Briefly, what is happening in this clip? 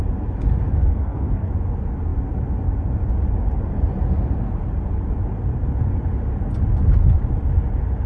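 Road and tyre noise heard inside the cabin of an electric Tesla driving at low town speed: a steady low rumble with no engine sound, swelling briefly a few times over bumps in the road surface.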